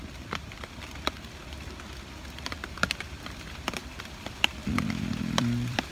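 Rain falling on a tarpaulin overhead: scattered, irregular sharp drops tapping the fabric over a soft hiss. About five seconds in, a person gives a short low hum.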